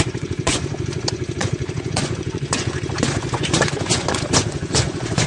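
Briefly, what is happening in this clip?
A small engine idling steadily with a fast, even pulse, with irregular sharp clicks and taps over it.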